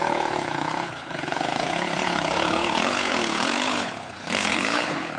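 Enduro motorcycle engine revving hard as the bike climbs a steep sandy slope, its pitch rising and falling with the throttle. It dips briefly about four seconds in, then surges again.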